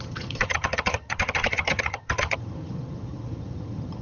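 Fast typing on an Apple MacBook laptop keyboard: a quick flurry of keystrokes that starts just over half a second in, runs about two seconds and then stops.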